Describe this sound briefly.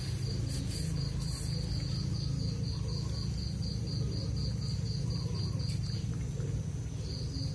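An insect trilling steadily in a fast pulsed chirp.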